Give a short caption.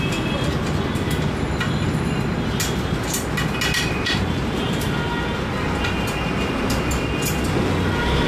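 Street traffic with a steady rumble and many short vehicle horn toots.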